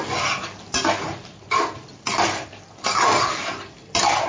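Metal spoon scraping and stirring thick, wet meat masala in a metal kadai, in repeated strokes about once a second, each a scrape against the pan.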